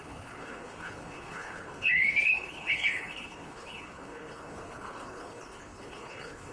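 Male common blackbird singing one short fluted phrase about two seconds in: a rising whistle followed by a few quick notes, lasting about a second, over a faint steady background hiss.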